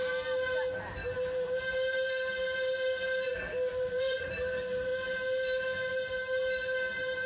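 Steam whistle of the Disneyland Railroad's C.K. Holliday locomotive, blown in one long, steady blast heard close from the tender, wavering briefly a couple of times.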